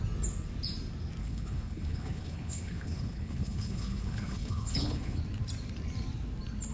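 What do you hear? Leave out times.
A bird calling over and over.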